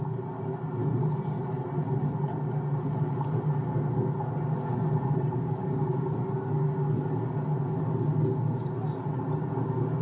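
Car driving along a city road: a steady low rumble of road and engine noise.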